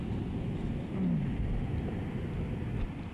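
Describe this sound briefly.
Steady low rumble of wind and choppy surf buffeting the microphone.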